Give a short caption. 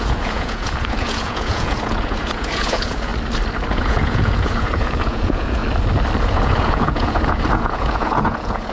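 Wind rushing over the microphone and the rattle of a mountain bike on a rocky trail descent, with tyres knocking over stones throughout.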